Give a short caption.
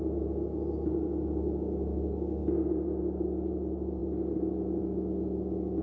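Gong played continuously.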